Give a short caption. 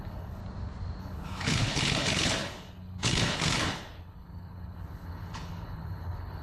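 Impact wrench driving the screw of a ball joint press in five short hammering bursts, each opening with a falling whine as the tool loads up, pushing a worn upper ball joint out of the steering knuckle. Light metal clicks come first as the press is set.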